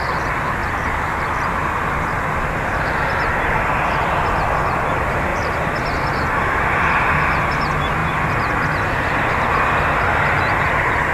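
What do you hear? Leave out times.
Boeing 787-8's Rolls-Royce Trent 1000 jet engines running with a steady noise.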